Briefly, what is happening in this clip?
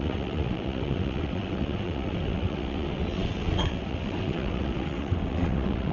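Mexico City Metro Line 2 rubber-tyred train running, a dense steady rumble and rush of the ride heard from aboard.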